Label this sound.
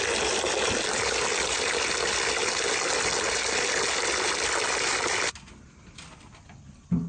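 running water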